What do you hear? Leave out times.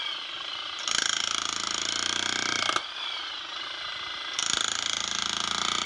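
Corded Makita 27 lb electric jackhammer with a spade bit hammering into soft soil full of small rocks.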